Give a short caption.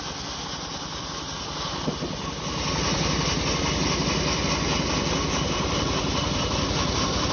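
Homemade vertical bandsaw mill running and ripping an acacia log lengthwise. The machine's steady hum and whine grows louder and heavier in long stretches, with lighter spells in between.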